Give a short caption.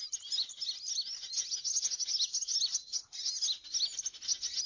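Sunbird lure call: a dense, unbroken stream of rapid high-pitched chirps and trills.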